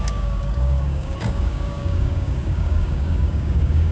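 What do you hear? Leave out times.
Car driving on city streets, heard from inside the cabin: a steady low road and tyre rumble.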